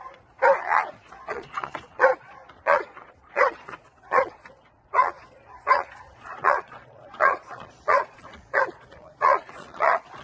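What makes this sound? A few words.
dog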